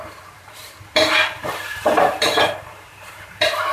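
Flat spatula knocking and scraping against a non-stick frying pan as a paratha is pushed around and lifted: a sharp tap at the start, then three short bouts of scraping.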